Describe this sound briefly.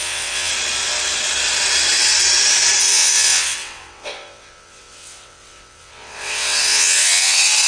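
Electric drill boring a hole through a steel exhaust header tube for an oxygen-sensor bung.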